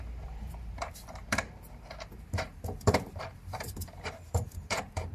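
Irregular small metallic clicks and taps as a wing nut is spun onto a bolt by hand through the floor of a metal case, with one sharper knock about a third of the way through.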